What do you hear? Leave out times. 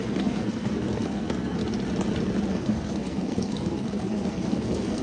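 Steady rain falling on a car's windshield and roof, heard from inside the car: a dense, even patter over a low rumble, with now and then the sharper tick of a single drop.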